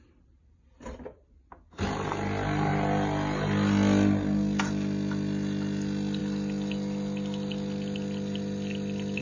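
L'OR Barista capsule coffee machine brewing: after a couple of faint clicks its pump starts suddenly about two seconds in with a steady hum, swelling briefly and then settling. Coffee runs in two thin streams into a mug with a light spatter.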